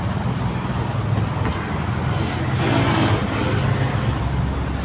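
Street traffic noise: a steady engine hum under a wash of road noise, growing louder for a moment about three seconds in.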